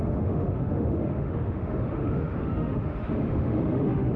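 Airliner passing with a steady low engine rumble and a faint high whine that drifts down in pitch toward the end.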